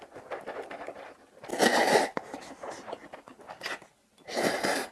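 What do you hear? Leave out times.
Close-miked mouth sounds of a person eating spicy instant fried noodles.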